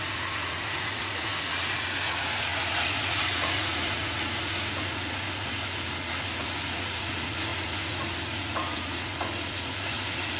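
Chopped onion and tomato masala with spices frying in a stainless steel kadai with a light sizzle, stirred and scraped around the pan with a spatula. A steady low hum runs underneath.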